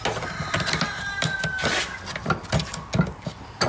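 Metal mower-deck chute bracket and its shaft clinking and knocking against the jaws of a bench vise as it is handled and set in place, a string of separate taps and clicks. A short high squeak of metal rubbing about a second in.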